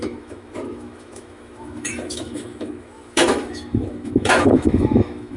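Tableware clatter: a fork working through spaghetti on a ceramic plate, with a few sharper knocks and clinks, the loudest about three and a half and about four and a half seconds in.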